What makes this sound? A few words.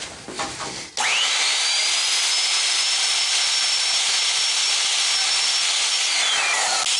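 router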